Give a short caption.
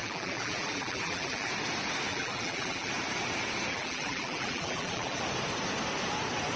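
Muddy floodwater rushing over rocks and debris.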